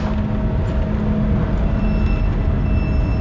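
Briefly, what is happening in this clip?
Steady low mechanical hum of refrigerated display counters.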